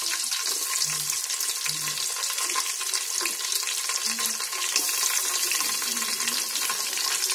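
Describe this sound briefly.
Sliced onions sizzling and crackling in hot oil in a metal pot.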